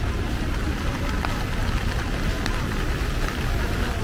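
Rainy city street: steady rain and the hiss and rumble of traffic on wet roads, with two brief sharp clicks about a second apart.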